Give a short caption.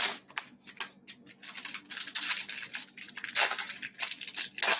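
Trading cards handled and laid on a table, with soft slides and taps.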